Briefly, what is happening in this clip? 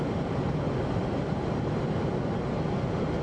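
Cabin noise of a Boeing 747-8 airliner in cruise flight: a steady rush of airflow and engine drone.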